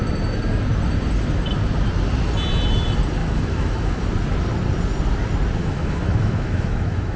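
Steady road traffic noise from a busy city boulevard: a continuous rumble of passing vehicles with no single event standing out.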